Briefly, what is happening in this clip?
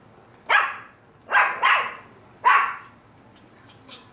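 A dog barking.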